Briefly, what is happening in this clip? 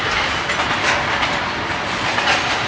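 Freight cars of a Norfolk Southern train rolling steadily past, a continuous rumble with the clickety-clack of wheels over rail joints. Brief thin high-pitched wheel squeals come and go now and then.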